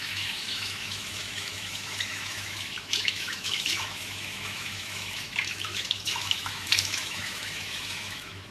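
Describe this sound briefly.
Tap water running into a sink with irregular splashing as a face pack is rinsed off the face.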